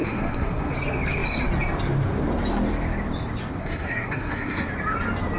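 White-rumped shamas (murai batu) chirping and giving short calls from their shipping crates, many brief chirps with a few whistled notes, over a steady room hum. A couple of louder knocks come about two seconds in.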